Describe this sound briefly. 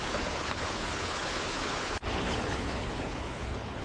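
Steady rush of river water.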